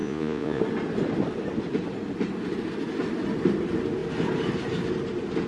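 Freight train's container wagons rolling past in a steady rumble, their wheels clicking irregularly over the rail joints.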